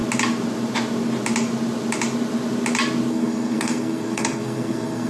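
About six sharp computer mouse clicks, irregularly spaced, over a steady low hum.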